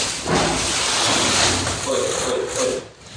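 Large clear plastic sacks rustling and crinkling as they are carried and handled, with voices nearby.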